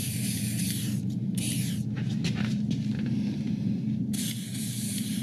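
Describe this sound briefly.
WD-40 aerosol can spraying lubricant onto garage door hinges in four short bursts of hiss.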